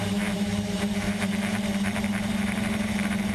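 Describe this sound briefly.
QX450 quadcopter's electric motors and propellers humming steadily, heard close up from the camera mounted on the drone in flight.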